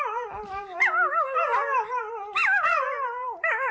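Yellow Labrador puppy howling and whining in a run of long calls whose pitch wobbles up and down, one after another.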